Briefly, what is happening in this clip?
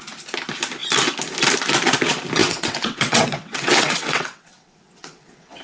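Packaging being handled.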